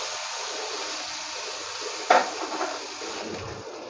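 Flat beans frying in hot mustard oil in a kadai, a steady sizzle that fades near the end, with one sharp knock of the metal spatula against the pan about two seconds in.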